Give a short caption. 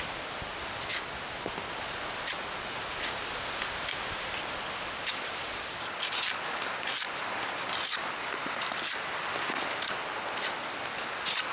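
Campfire crackling.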